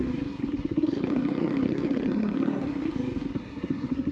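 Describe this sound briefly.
Motorcycle engine running under way, revving up and dropping back several times.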